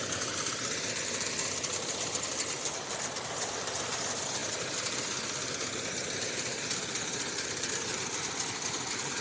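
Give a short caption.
Rice combine harvester running steadily, a loud, continuous engine and machinery drone.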